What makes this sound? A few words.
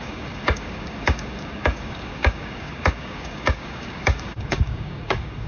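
wood chopping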